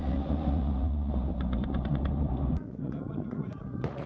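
Armoured combat vehicle's engine running with a heavy low rumble, recorded on board, with a short rapid run of sharp cracks, about eight a second, around the middle. About three seconds in it drops to a quieter distant sound with a few sharp cracks near the end.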